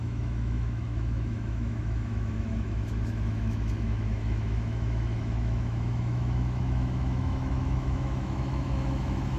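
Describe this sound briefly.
Diesel truck engines pulling up a steep climb.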